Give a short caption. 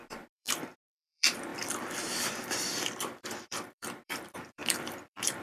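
Close-miked eating sounds from a bowl of malatang: a few short chewing sounds.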